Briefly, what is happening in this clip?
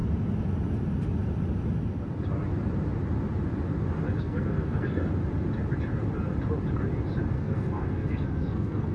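Steady cabin noise of a Boeing 787-9 airliner in cruise: an even, low rush of airflow and engine noise.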